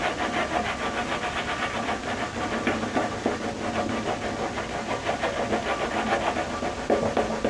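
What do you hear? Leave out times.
Silvertip shaving brush working shaving lather over a face: a continuous wet, squishy swishing of quick brush strokes, with a few louder swishes now and then.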